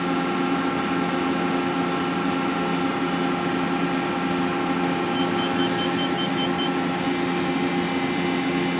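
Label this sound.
machine spindle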